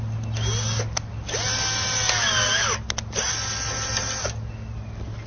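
Cordless drill boring holes into aluminum coil tubing in three bursts: a short one about half a second in, then two longer runs, the motor whine rising as it spins up and sagging as the bit cuts.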